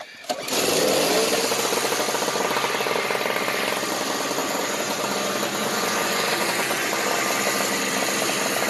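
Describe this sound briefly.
Craftsman 5 HP two-stroke snow blower engine being cranked on a cold start, choke off and primed with three presses.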